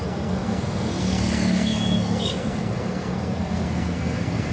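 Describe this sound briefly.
A motorcycle passes close by.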